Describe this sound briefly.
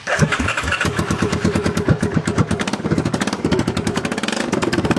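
Yamaha Wolverine 450 ATV's single-cylinder four-stroke engine started and run with no exhaust fitted, a loud, rapid pulsing straight off the bare exhaust port.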